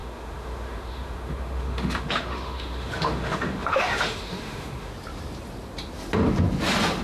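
Linen filter bags and a plastic bucket being handled: scattered rustles and light knocks, then a louder knock about six seconds in.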